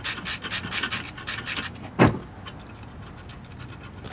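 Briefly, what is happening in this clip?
Half-inch ratchet with an extension and 24 mm socket clicking in quick runs as a nut on a 12-valve Cummins injector is backed off.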